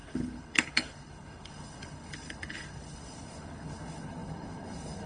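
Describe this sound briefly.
Clicks and knocks of metal gear-case parts being handled on a rice transplanter's rotary case.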